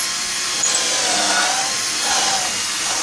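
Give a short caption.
Electric drill boring the angled screw hole through a wooden guide block.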